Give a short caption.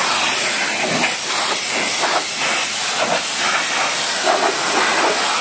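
Pressure-washer jet spraying water onto a car's roof, windows and side panels.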